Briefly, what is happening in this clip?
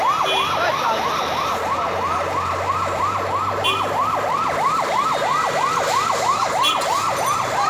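Fire engine siren sounding a continuous fast yelp, its pitch sweeping up and down rapidly over and over. Underneath it, a low engine rumble comes and goes.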